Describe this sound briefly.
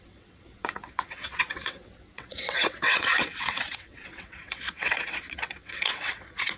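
A plastic lip gloss tube slid into its paperboard carton and the carton's flaps closed.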